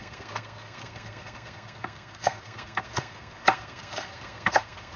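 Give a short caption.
Food prep at a kitchen counter: scattered knocks of a knife and utensils on a cutting board and worktop.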